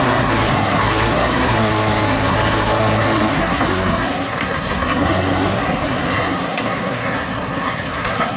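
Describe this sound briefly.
JCB 3DX Super backhoe loader's four-cylinder diesel engine running and revving up and down under load as it pushes soil with its front bucket.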